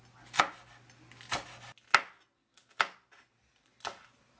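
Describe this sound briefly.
Chef's knife chopping carrot and onion on a wooden cutting board.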